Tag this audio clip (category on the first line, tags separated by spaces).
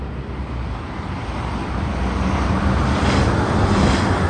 Sound effects > Vehicles
bus engine vehicle